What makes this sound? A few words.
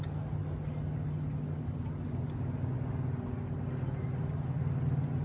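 boat motor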